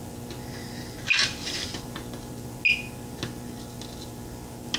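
Multimeter test probes being placed on a circuit board's tiny surface-mount transistor leads. There are a few faint clicks, one louder short scrape-like noise about a second in, and a single brief high chirp near the middle.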